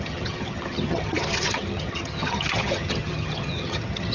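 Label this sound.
outdoor ambience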